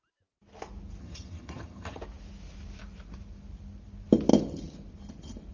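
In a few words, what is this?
brick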